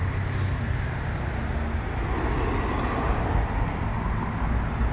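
Steady outdoor city background of road traffic, a continuous low rumble with no distinct events.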